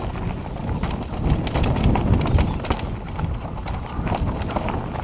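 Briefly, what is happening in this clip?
Mountain bike descending a rocky dirt trail: tyres crunching over stones and the bike rattling and clattering with every bump, over a rough rumble of wind on the helmet camera's microphone.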